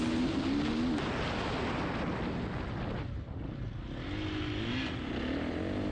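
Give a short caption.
Off-road rally motorcycle engine under way, its revs climbing and falling several times, over wind and tyre noise.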